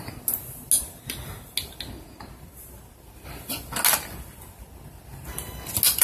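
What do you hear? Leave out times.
Small metallic clicks and clinks as the metal frame of Oakley X Metal sunglasses is handled and knocked against a small steel riveting post. A scatter of light taps comes first.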